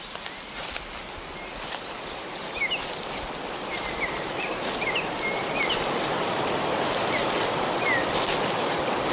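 Outdoor nature ambience: a steady rushing hiss that grows gradually louder, with short high bird chirps scattered through it and a few faint clicks.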